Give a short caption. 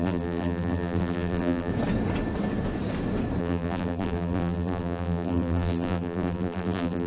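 ALCO RSD-1 diesel locomotive moving along the track, heard from its cab window: a steady rumble of engine and wheels on the rails with wind buffeting the microphone. A few brief high squeals cut through it.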